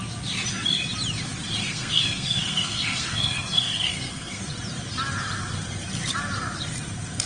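Chirping and squeaking animal calls: many quick high chirps in the first half, then two short squealing calls in the second half, over a steady low hum.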